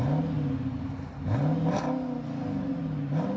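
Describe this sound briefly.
Chrysler 300 HEMI V8 revved in about five quick blips from idle through a mid-muffler delete with the rear mufflers kept.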